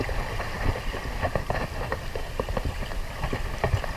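Small waves lapping and splashing against breakwater rocks, with many irregular little splashes and clicks over a low rumble of wind on the microphone.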